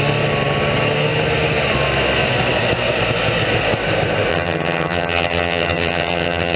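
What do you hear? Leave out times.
1972 Ski-Doo T'NT 775 snowmobile's 775 cc two-stroke engine running steadily while the sled travels along the trail.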